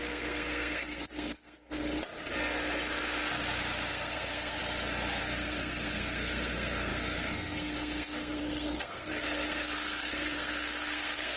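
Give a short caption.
Vibratory feeder bowl and vibrating tray running with a steady electric hum, with heaps of small metal parts rattling and clattering as they are shaken along toward the weigher.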